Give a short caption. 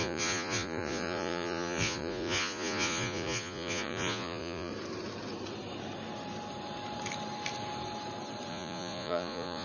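Shark vacuum cleaner running steadily with a faint whine, its crevice nozzle held at the opening of a vacuum bag. Repeated irregular rattles and scrapes as debris is sucked out through the nozzle and the nozzle knocks on the bag's plastic collar.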